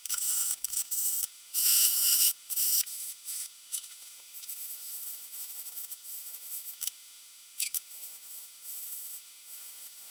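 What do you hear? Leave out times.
Hand file rasping across the edges of a mahogany block in repeated back-and-forth strokes.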